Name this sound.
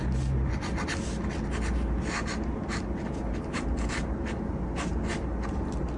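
pen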